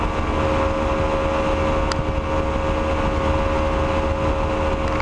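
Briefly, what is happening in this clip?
Fletcher Arrowflash speedboat's engine running steadily at speed, over the rush of its wake.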